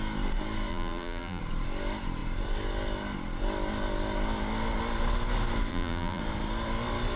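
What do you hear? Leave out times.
Dirt bike engine being ridden, revving up and down over and over, its pitch rising and falling with each change of throttle.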